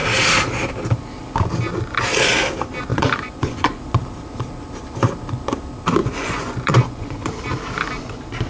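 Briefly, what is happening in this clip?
Trading cards in clear plastic holders being handled and set down on a table: irregular light clicks and taps of plastic.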